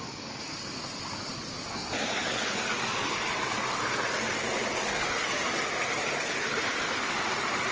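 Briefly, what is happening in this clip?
Mountain stream rushing and splashing over boulders, a steady wash of water.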